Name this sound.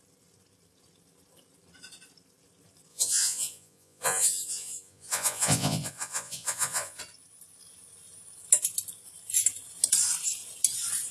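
spatula stirring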